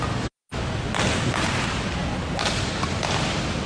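Badminton racket strikes on a shuttlecock: four sharp hits spread over about two seconds against a steady hall background. Just before the hits the sound cuts out completely for a moment.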